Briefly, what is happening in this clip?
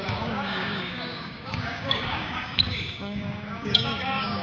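Basketball game on a hardwood gym floor: a basketball bouncing on the boards under indistinct players' and spectators' voices, echoing in a large hall.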